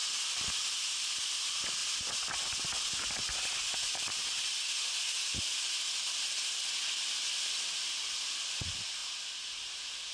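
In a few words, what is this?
hiss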